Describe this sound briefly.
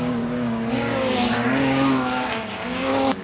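Speedway stock cars racing on a dirt oval, their engines revving up and dropping back as the pack goes through the turn and down the straight.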